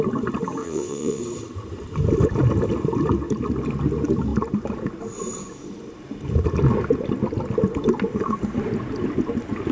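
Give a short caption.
Underwater ambience.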